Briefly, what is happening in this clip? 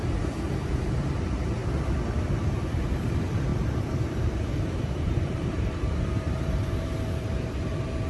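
Jet engines of a departing Airbus A321neo airliner heard from a distance on its takeoff and climb: a steady loud rumble with a faint whine that slowly drops in pitch.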